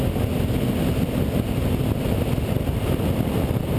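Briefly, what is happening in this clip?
Honda Varadero 1000's carbureted 90-degree V-twin engine running steadily while riding, heard from on board.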